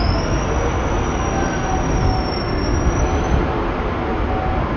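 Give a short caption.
Train running along the rails, a steady loud rumble of wheels and running gear.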